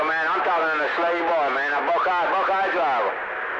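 A voice coming in over a CB radio's speaker, narrow and radio-filtered, with the words hard to make out. The incoming signal is strong: the set's meter is lit almost to the top.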